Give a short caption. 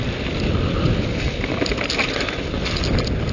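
Mountain bike ride heard from the rider's helmet camera: steady wind rumble on the microphone over the noise of the bike rolling and rattling over the ground, with scattered sharp clicks and knocks as it hits bumps.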